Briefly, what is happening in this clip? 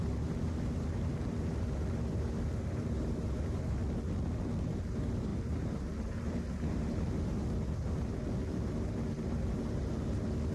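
Ultralight aircraft's engine and propeller running steadily.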